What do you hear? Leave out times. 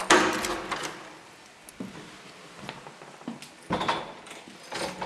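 A series of irregular knocks, bangs and clatters of objects being handled, with some light jangling.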